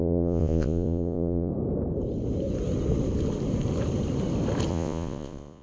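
Whitewater rushing and churning around a GoPro held at the surface, with wind buffeting the microphone and a couple of brief splash clicks; the sound fades out near the end.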